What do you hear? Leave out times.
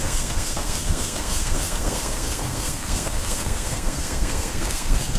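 Paper towel rubbed back and forth over a MacBook's glass screen, a rhythmic scrubbing that works toilet bowl cleaner in to strip the anti-glare coating.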